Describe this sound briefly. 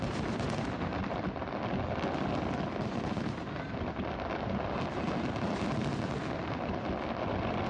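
Fireworks display going off in quick succession: a dense, continuous barrage of bursts and crackles with no breaks.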